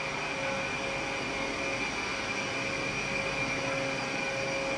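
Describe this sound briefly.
Steady mechanical hum with two held tones, one middle-pitched and one high, over an even rushing noise.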